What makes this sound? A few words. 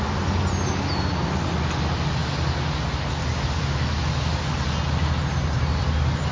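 engine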